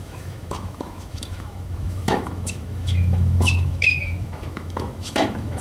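Tennis balls struck by rackets in a baseline rally on a hard court: several sharp hits a second or two apart, with short squeaks of shoes on the court between them.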